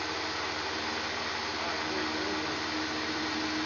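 Shop vacuum running steadily, its hose held at the cutter to suck up chips, over the steady whine of a Tormach PCNC 1100 CNC mill's spindle slot-milling a UHMW polyethylene pulley blank. The whine grows a little louder near the end.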